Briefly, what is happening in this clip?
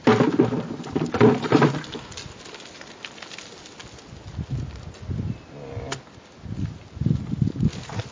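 Boots crunching and sliding on loose rock and gravel, with rocks clacking as they are picked up and dropped into a plastic bucket. The sound comes in irregular bursts with occasional sharp knocks.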